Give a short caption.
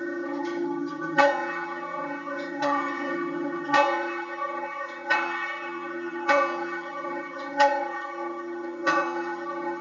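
Large swinging church bell, cast by the Fischer brothers in 1930 and tuned to C-sharp, rung by hand with a rope for a funeral toll. The clapper strikes over and over, its long ringing overlapping from one strike to the next, after a little rope and frame handling noise before the first strike.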